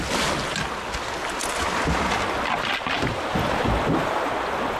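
Shallow creek current rushing steadily around a canoe, with the splashes of paddle strokes. There are a few sharp splashes or knocks about three seconds in.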